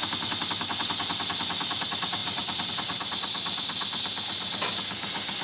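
Wilesco D6 model steam engine running, its single-acting oscillating cylinder beating fast and evenly, under a loud steady hiss of steam escaping from the whistle valve, which is cracked open to bleed off boiler pressure.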